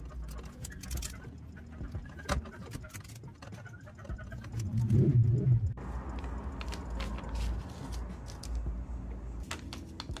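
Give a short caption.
Clear plastic bag crinkling and rustling as it is handled and opened.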